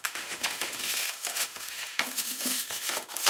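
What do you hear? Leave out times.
Small plastic bags of cables and accessories crinkling and rustling as they are handled and set down, with irregular crackles and light clicks.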